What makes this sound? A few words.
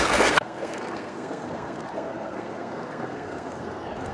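stream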